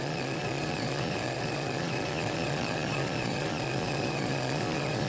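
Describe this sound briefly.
Small engine of a CY80 foldable mini tiller running steadily at working speed while its eight rotary blades till unworked soil. The engine note wavers slightly up and down as the blades take the load.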